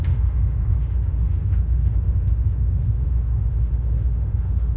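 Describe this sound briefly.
Steady low rumble of a passenger train heard from inside the carriage, with a few faint clicks.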